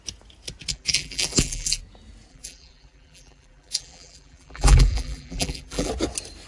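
Circlip pliers working the retaining circlips off a manual gearbox's shifter: light metallic clicks and clinks, a sharp snap about a second in, and a heavier metallic clatter about four and a half seconds in.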